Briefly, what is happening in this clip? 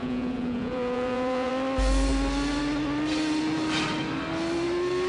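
On-board sound of a BMW S1000RR inline-four superbike engine held at high revs.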